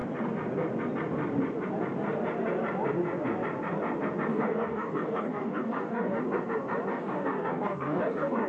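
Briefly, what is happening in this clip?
Model train running on a layout: a steady mechanical whir with fast, even ticking.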